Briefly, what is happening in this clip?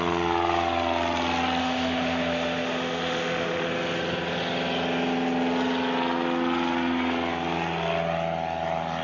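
Light high-wing taildragger's piston engine and propeller droning through low passes.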